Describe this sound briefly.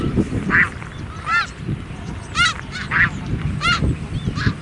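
A flock of snow geese calling.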